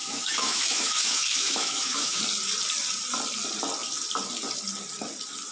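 Sliced onion sizzling in hot oil in a kadai, swelling about half a second in and slowly easing, while a ladle stirring it scrapes and knocks against the pan now and then.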